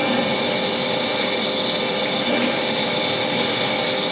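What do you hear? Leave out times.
A 1 kg Mill City drum coffee roaster running mid-roast, with a batch of coffee beans tumbling in the rotating drum.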